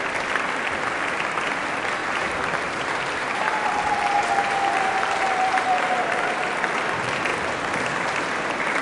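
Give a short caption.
Audience applauding steadily in a church.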